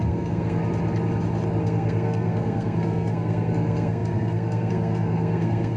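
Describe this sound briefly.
Moomba XLV wake boat's inboard engine running at a steady towing speed, one constant drone with no change in pitch, over the rush of the churning wake.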